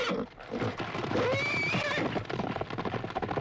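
Horses whinnying twice, a short rising call at the start and a longer wavering one around one and a half seconds in, over a fast, continuing patter of galloping hooves.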